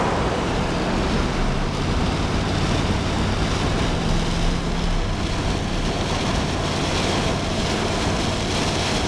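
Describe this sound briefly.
Steady rush of heavy storm rain and wind on a moving car, heard from inside, with the car's low engine and road hum underneath.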